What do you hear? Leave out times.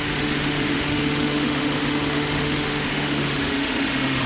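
Yamaha outboard motor driving a boat at speed, a steady engine note under loud rushing wind and water noise.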